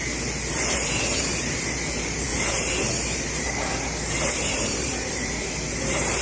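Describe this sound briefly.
Slot cars racing on a large multi-lane track.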